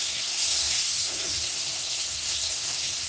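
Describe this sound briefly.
Running water hissing steadily in a bathtub, as from a shower hose, while a wet Yorkshire terrier is lathered by hand.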